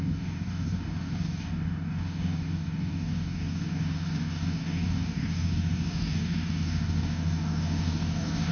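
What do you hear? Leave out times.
John Deere 8320R tractor's six-cylinder diesel running steadily under load while pulling a planter.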